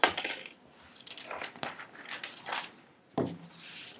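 Clicks and knocks of small hard objects being handled on a table: a few sharp knocks at the start, then lighter scattered clicks and rustles.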